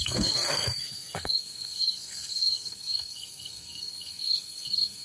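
Insects chirring steadily outdoors, a high continuous drone with a pulsing chirp about twice a second. About half a second in there is a brief loud whoosh across the whole range, like a breath or gust on the microphone, then a faint click.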